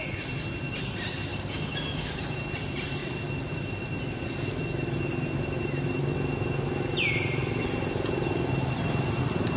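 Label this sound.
animal call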